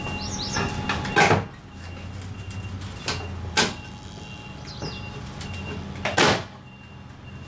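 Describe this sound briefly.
Sharp knocks and clunks from a cut transom rail being worked loose and pulled out of an entrance door frame, about ten separate hits.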